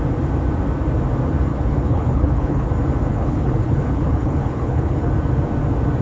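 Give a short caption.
Steady airport apron noise: jet aircraft and ground equipment running, a continuous low rumble with a faint steady whine above it.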